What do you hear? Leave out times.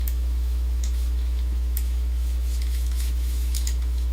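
Scattered faint clicks from a computer mouse being clicked and dragged, over a steady low electrical hum.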